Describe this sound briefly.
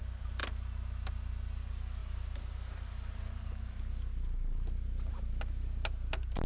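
Car engine and road noise heard from inside a moving vehicle, a steady low rumble that grows louder as the car picks up speed.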